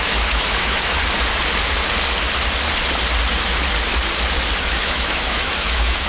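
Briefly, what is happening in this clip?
Running water at a canal lock, a steady rushing with a low rumble underneath.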